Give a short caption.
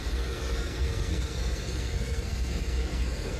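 An engine running with a steady low rumble.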